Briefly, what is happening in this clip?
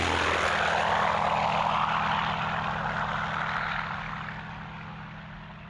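Propeller airplane flying past.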